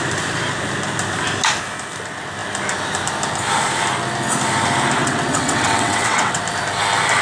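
Electric pet hair clippers buzzing steadily as they shave a St. Bernard's coat, with one sharp click about one and a half seconds in.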